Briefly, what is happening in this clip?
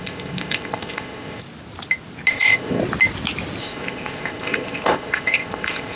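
Kitten eating wet pâté cat food from a ceramic bowl: faint, irregular chewing clicks, a few louder than the rest.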